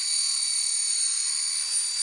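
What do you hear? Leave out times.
A bench drill press runs with a steady motor hum as it bores into a purpleheart hardwood block.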